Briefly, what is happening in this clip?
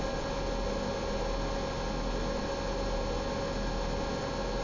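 The drive motors of a six-foot radio-controlled model ship whine steadily, picked up on board, over a low rumble of wind on the microphone.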